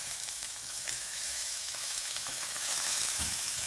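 Beef rib-eye steaks sizzling in a hot frying pan with fennel and tomatoes as they are turned with tongs. The steady sizzle swells about two and a half seconds in, with a few faint clicks and a soft knock.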